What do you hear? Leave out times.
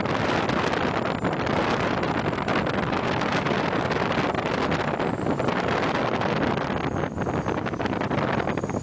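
Air rushing past a glider's cockpit in flight, a loud steady rush of wind.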